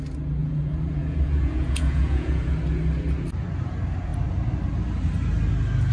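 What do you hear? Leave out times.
A steady low rumble, with occasional soft clicks and crinkles from plastic sausage casings and a foil sachet being handled.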